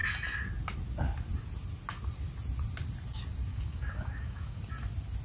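A metal spoon clicking and scraping against an enamel bowl and a steel cooking pot as sauce is spooned over the snails: a few scattered sharp clicks over a steady low rumble.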